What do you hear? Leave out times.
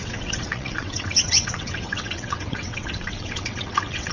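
Gouldian finches giving scattered short, high chirps.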